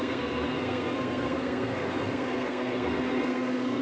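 Counter-rotating brush (CRB) carpet machine running steadily with an even hum, its brushes agitating the high-pH pre-spray into the carpet.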